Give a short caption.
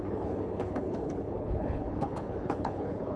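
Miniature ride-on park train running along its track, heard from aboard.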